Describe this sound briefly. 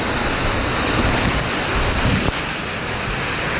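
Whitewater rapids rushing and splashing around a kayak as it runs a steep boulder rapid. Uneven low buffeting of water and air on the microphone runs under the steady rush.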